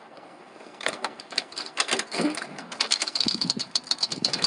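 Front door of a manufactured home being opened: a quick run of clicks and knocks from the storm door, handle and latch, with a thin high squeak in the middle.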